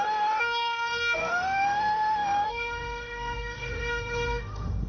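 Horns blowing: one steady, held horn tone runs throughout, and a second, wailing tone rises and falls over it twice. A low rumble builds in the second half.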